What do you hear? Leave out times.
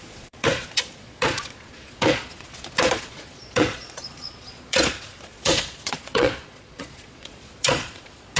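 A blade chopping into wood.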